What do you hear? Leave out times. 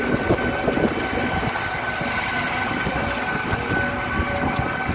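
Rattling and road noise from inside an open-sided vehicle moving along a street, with a steady high whine.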